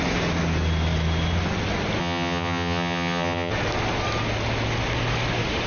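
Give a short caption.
Heavy rain and cars wading through a flooded road: a steady rush of water noise.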